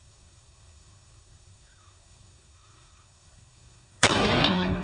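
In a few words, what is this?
rifle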